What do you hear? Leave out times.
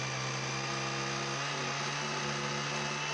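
Husqvarna 122HD60 hedge trimmer's small two-stroke engine running.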